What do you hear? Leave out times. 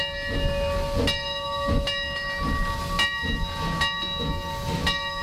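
Replica 4-4-0 steam locomotive Leviathan moving slowly.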